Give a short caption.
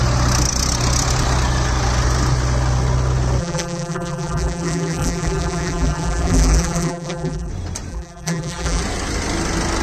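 Mahindra 555 DI tractor's diesel engine running steadily and loudly under load as it pulls a fully loaded trolley over gravel.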